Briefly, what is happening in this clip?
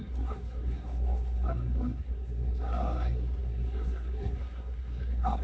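Several people's voices talking over a steady low rumble, with no drumming.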